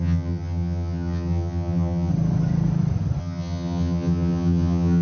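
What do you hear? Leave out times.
Outdoor background: a steady high insect drone over a constant low hum.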